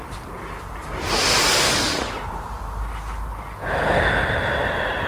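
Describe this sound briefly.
A person breathing audibly through a qi gong movement.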